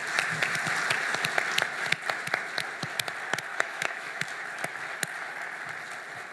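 Audience applauding in a large hall, dense clapping that gradually thins out and fades.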